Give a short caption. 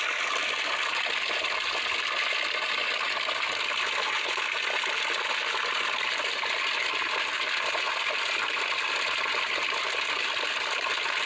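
A thin stream of spring water pouring from a pipe and splashing steadily into a shallow pool.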